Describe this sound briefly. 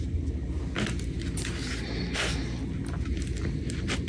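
Pork cutlets being pressed and turned in panko breadcrumbs and egg wash on paper plates: irregular crunching, rustling and scraping of crumbs and plates, over a steady low hum.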